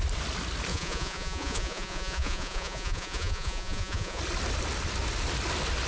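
Wind on the microphone: a steady rush with uneven low rumbling buffets, and a few faint rustles of dry grass.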